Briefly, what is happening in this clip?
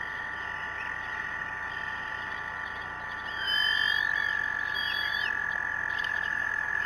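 Chorus of frogs: several long, steady trills at slightly different pitches overlapping.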